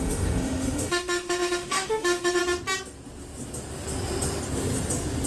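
A bus horn sounds a quick run of pulsed notes that change pitch, for about two seconds starting about a second in. The bus engine rumbles low underneath.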